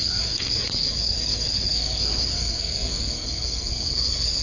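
Steady, high-pitched insect chorus. Two faint clicks come about half a second and a second in.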